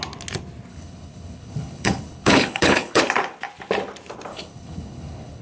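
A hammer tapping a new ball bearing down onto the steel shaft of a furnace draft inducer motor, metal on metal. There are a few light taps, then about four hard strikes in quick succession in the middle, then lighter taps. The bearing is a snug fit that has to be driven on rather than slid on.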